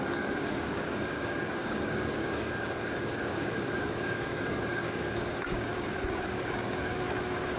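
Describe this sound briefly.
Robot vacuum running as it moves across the floor: a steady motor hum with a high whine over it, broken by a few sharp knocks.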